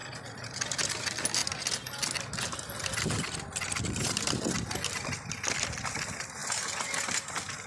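Street noise from riding along a rough, broken lane: a steady vehicle din with many small rattles and clatters, and a few louder rumbles around the middle.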